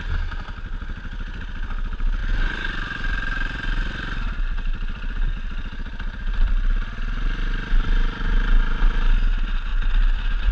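Dirt bike engine accelerating and revving through the gears in loose sand, its pitch climbing about two and a half seconds in and again near the end, over a steady low rumble.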